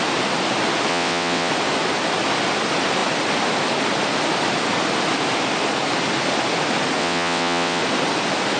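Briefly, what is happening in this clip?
Waterfall and river water rushing, a steady, even roar of falling and flowing water with no change in level.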